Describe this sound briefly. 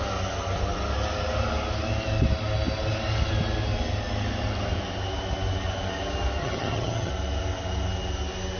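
A 1200 mm six-rotor hexcopter drone hovering.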